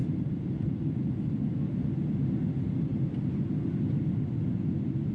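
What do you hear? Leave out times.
Steady low rumble of a Boeing 777-300ER in flight, heard inside the cabin: engine and airflow noise, with a few faint clicks.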